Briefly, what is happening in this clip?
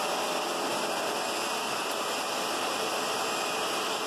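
Vacuum cleaner switched on suddenly and running steadily through its hose, the nozzle held against a head of freshly cut hair to suck it up.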